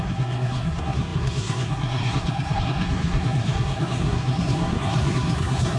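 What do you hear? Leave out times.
Diesel locomotive engine working hard as it hauls a passenger train away from a halt, a deep throbbing drone with steady tones over it, growing gradually louder. The thick black exhaust marks the engine under heavy load while accelerating.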